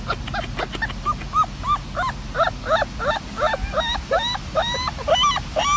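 Puppy giving a rapid run of short, high squeaky yelps, about three a second, that grow quicker and higher toward the end.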